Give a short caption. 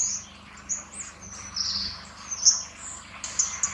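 Small birds chirping.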